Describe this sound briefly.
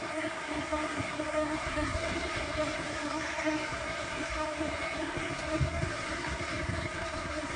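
DJI Mini 2 drone's propellers and motors buzzing steadily as it hovers low over grass.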